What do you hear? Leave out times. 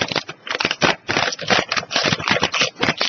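Plastic snack bag crinkling as it is handled, with dry crunchy pea snacks rattling inside, in quick irregular crackles.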